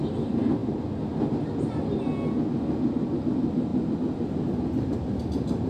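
Steady running rumble of a JR 205 series electric commuter train moving along the track, heard from inside the passenger car.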